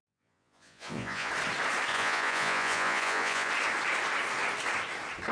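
Large audience applauding: the clapping swells in about a second in, holds steady, and fades out near the end.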